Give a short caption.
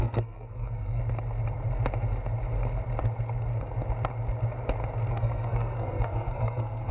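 Bicycle ride noise picked up by a handlebar-mounted GoPro in its case: a steady low rumble of tyres rolling on concrete.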